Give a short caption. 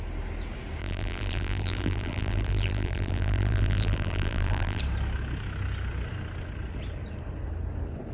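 Sparrows chirping, a scatter of short, falling chirps repeating on and off.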